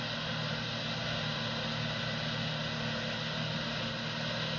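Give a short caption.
John Deere combine harvester at work with a tractor running alongside: a steady engine drone under a loud hiss.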